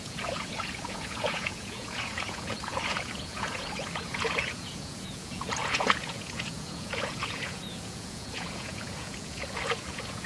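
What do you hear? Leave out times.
Shallow muddy water sloshing and splashing in short, irregular bursts as a person wades through it and stirs it by hand.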